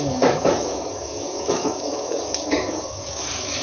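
Onion and tomato frying in oil in an aluminium cooking pot, a steady sizzle broken by a few light clinks.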